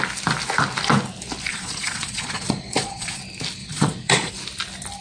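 Metal spoon stirring a thick batter of grated bottle gourd and gram flour in a bowl. The spoon makes irregular scrapes and clicks against the bowl, with two louder knocks.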